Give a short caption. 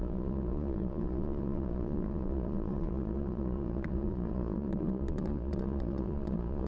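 Loud, steady wind rush over the microphone of a camera mounted on a road bike riding at speed, with a constant low hum underneath.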